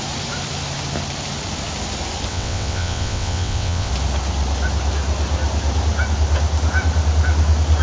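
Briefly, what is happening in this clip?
Diesel-electric locomotive, a CN SD40-2.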